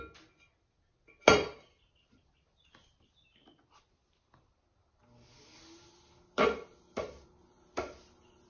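An upside-down leather-hard clay bowl set down on a potter's wheel head with a knock. About halfway through, the electric wheel starts with a steady motor hum, and five taps follow at a steady pace as the spinning bowl is tap-centered for trimming.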